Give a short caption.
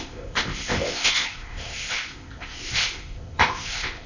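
Broom sweeping a tiled floor.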